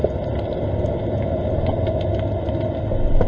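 Underwater ambience picked up by a submerged camera: a steady low rush of water with scattered sharp clicks and crackles, and a slightly louder knock about three seconds in.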